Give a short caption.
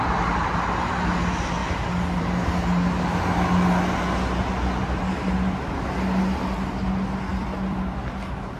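Street traffic: cars passing on the road, their tyre and engine noise swelling and fading several times.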